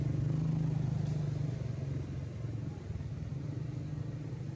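A motor engine's low, steady drone, loudest for the first two seconds and then easing off somewhat.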